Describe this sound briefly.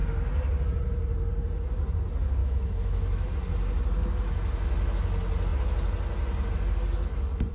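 Crusader marine inboard engine idling steadily as it warms up to operating temperature, run out of the water on a garden-hose water supply.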